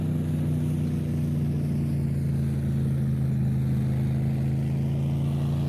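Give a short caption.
Snowcat engine running steadily as the machine climbs a snowy trail.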